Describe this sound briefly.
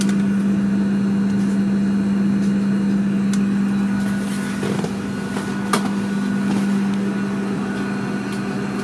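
Steady low hum of air-conditioning and ventilation inside a parked airliner cabin, with a few faint clicks and knocks.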